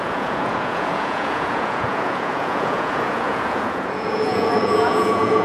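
Passenger train running on the rails with a steady rushing rumble; about three and a half seconds in, a steady high-pitched metal squeal sets in and the sound grows louder.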